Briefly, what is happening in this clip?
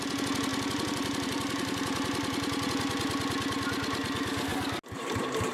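Single-cylinder diesel pumpset engine running steadily with an even, rapid firing beat, on its test run after a new valve spring was fitted to cure its smoking.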